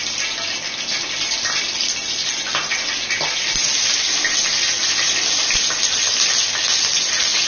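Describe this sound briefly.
Hot oil sizzling in a stainless-steel kadai as a South Indian tempering fries, with scattered crackles of mustard seeds popping.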